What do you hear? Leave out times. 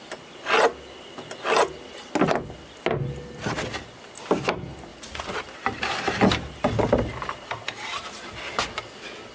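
Woodworking: wood being worked by hand with irregular rubbing and knocking strokes.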